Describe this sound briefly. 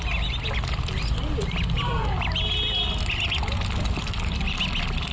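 A flock of ducklings peeping, many short high calls overlapping without pause, over a steady low background rumble.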